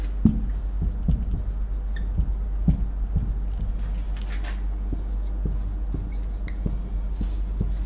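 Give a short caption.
Marker writing on a whiteboard: irregular soft taps and scratches of the felt tip, with a few short squeaks, over a steady low hum.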